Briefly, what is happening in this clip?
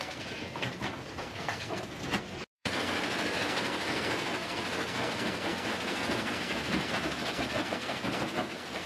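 Kue-Ken rock crushing plant running.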